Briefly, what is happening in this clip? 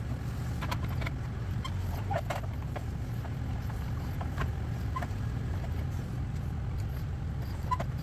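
Backhoe engine running steadily under load while the bucket digs, with frequent sharp metal clanks and knocks from the bucket and arm.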